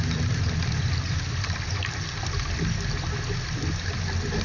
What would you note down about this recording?
2 contact microphones attached to branches of 2 tall spruces. The trees stand beside a creek 100 meters away from the railway line Göttingen-Kassel. At 6:50 there is a short local train and at 8:00 there is a cargo train passing.